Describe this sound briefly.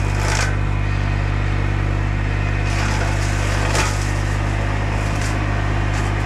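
Bobcat E35 mini excavator's diesel engine running steadily at high revs, driving a Baumalight CXC530 hydraulic mower head that crackles and splinters as it shreds tree limbs, with sharp cracks of wood several times.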